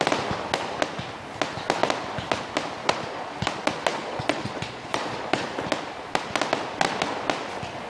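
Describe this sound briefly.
Fireworks display.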